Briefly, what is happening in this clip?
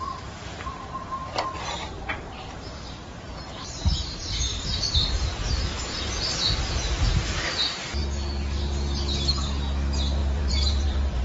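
Small birds chirping on and off.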